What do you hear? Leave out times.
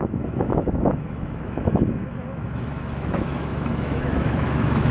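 Dry grass crackling and snapping in a run of irregular sharp crackles.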